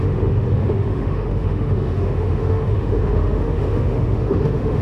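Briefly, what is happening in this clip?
Steady wind on the microphone over water lapping, with a low, even rumble underneath.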